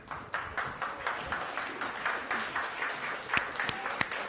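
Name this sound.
applause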